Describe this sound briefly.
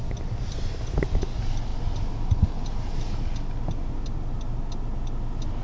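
Honda car's turn-signal indicator ticking at an even rapid pace inside the cabin, over the low hum of the car's engine.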